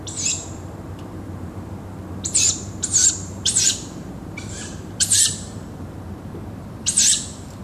Mihkli, Estonia. Young owls in oak grove.